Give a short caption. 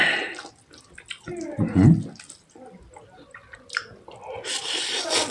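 Close-up eating sounds.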